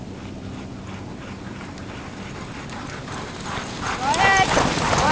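A sled dog team running up the snow trail toward the microphone: a quick patter of paws that grows louder over the last couple of seconds, with high-pitched voices joining about four seconds in.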